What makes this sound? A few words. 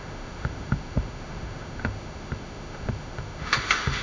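footsteps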